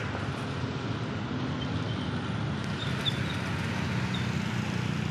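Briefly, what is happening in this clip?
Steady road traffic at a level crossing: motorcycle engines running, with a constant low hum.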